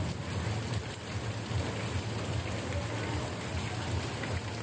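Steady heavy rain pouring onto standing floodwater and tree leaves.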